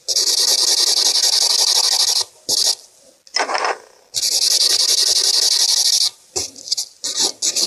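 Nail buffer block rubbing rapidly back and forth over a chrome-powdered gel nail tip, scuffing the shiny surface so the top coat will stick. It goes in two runs of about two seconds each, with a few short strokes between them and near the end.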